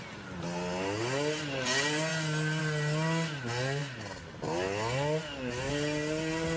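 Small moped scooter engine revving hard as the rear wheel spins in loose leaves and mud. The revs climb and drop several times, dipping at about three and a half and five and a half seconds in, then hold high and steady near the end.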